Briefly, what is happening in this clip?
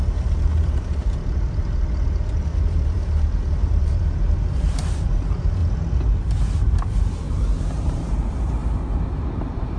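Steady low rumble of tyre and engine noise heard inside a moving car.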